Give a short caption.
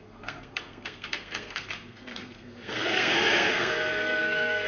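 Cordless stick vacuum cleaner: a series of clicks as it is handled and its parts pressed into place.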